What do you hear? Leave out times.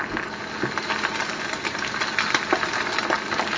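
Two eggs frying in a nonstick skillet: a steady sizzle with a crackle of small pops, with a spatula touching the pan now and then.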